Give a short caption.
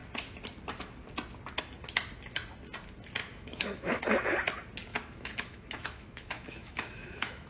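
A dog holding a slice of peanut-butter bread in its mouth.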